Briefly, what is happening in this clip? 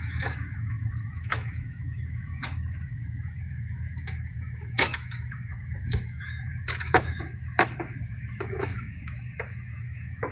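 Hand tools being worked on the serpentine belt and tensioner of a 1996 Toyota Supra: irregular sharp metal clicks and clinks over a steady low hum, with a few louder clinks, two of them close together late on.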